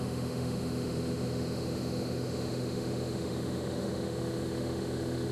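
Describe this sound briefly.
Steady drone of a light aircraft's piston engine and propeller in cruise, heard from inside the cabin.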